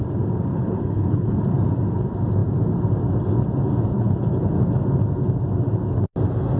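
Steady road and engine noise inside a moving car's cabin, cutting out for an instant about six seconds in.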